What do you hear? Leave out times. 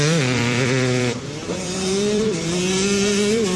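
Enduro dirt-bike engines revving hard, their pitch climbing through the gears and dropping again, over and over, as bikes pass one after another, sometimes two heard at once.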